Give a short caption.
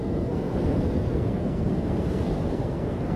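Small sea waves washing and lapping over seaweed-covered shore rocks, a steady rush with a few brighter splashes, over a low rumble of wind on the microphone.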